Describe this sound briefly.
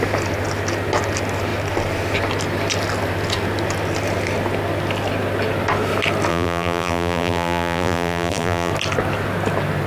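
Close-up chewing and biting of a man eating tomato rice and fried chicken with his fingers: many small crunches, clicks and mouth noises. A steady low hum sits underneath.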